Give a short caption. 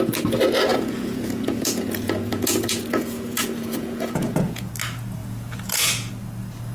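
Plastic clips of a Xiaomi Mi 4X back cover clicking and snapping loose as a plastic opening pick is worked around the seam, in irregular sharp clicks over a steady low hum.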